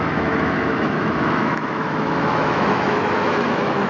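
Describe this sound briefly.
Western Star semi trucks hauling loaded grain hopper trailers drive by: diesel engines running with tyre and road noise.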